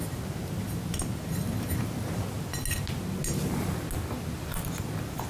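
A few faint, sharp metal clicks as small motorcycle clutch parts, the pressure plate and its thrust washer, are handled. The clicks come about four times in the second half, over quiet room tone.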